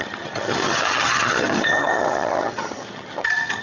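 Small glass bottle and jars clinking together on a tray as it is picked up and moved: two light ringing chinks, one about two seconds in and another near the end, over a soft rustle.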